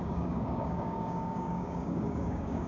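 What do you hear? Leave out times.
Cabin noise of a Kawasaki C151 MRT train running steadily: a continuous rumble of wheels on rail and running gear. A faint high tone comes and goes several times.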